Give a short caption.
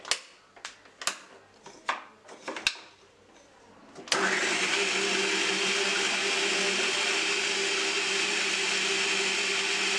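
Bajaj food processor chopping cauliflower florets into rice. A few sharp clicks come first.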